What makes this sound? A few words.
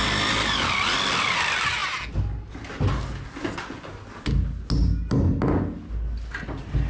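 electric drill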